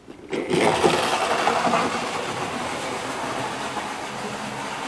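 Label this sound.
model train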